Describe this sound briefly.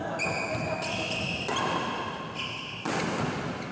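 Badminton rally.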